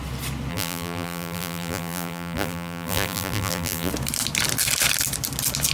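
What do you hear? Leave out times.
Foil wrapper of a hockey card pack being torn open and crinkled in the hands, in irregular crackling bursts.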